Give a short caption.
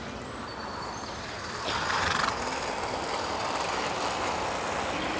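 A Konik horse herd moving and grazing: a steady low rustle.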